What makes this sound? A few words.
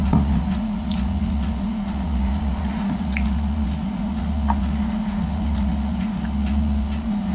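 hum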